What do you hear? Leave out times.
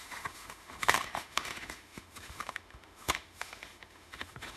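Handling noise from unpacking a small cardboard box with a foam insert: scraping, rustling and tapping of cardboard and foam under gloved hands.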